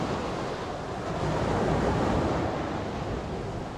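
Surf washing onto the beach, swelling about two seconds in, with wind buffeting the microphone.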